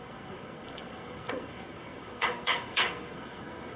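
Three quick, sharp clicks about a third of a second apart, a little past halfway through, over a quiet room hush.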